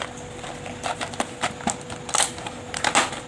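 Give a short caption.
Cardboard box of a bead jewelry kit, with a plastic window, being handled and its flap opened: irregular crinkling and rustling of the packaging with small sharp clicks, over a faint steady hum.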